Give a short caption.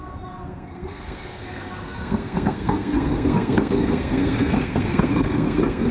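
KRL electric commuter train running past along the platform, its wheels clattering over the rail joints in a rapid, dense rhythm.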